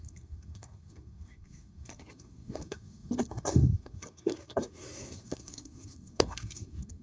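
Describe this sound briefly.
Handlebar tape being unwound and peeled off a bicycle drop bar by hand.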